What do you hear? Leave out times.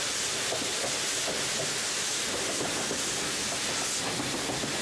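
Narrow gauge steam locomotive running along the line, heard from its footplate.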